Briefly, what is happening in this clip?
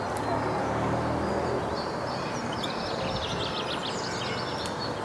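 Small songbirds chirping and twittering, with short trills coming and going, over a steady low background rumble.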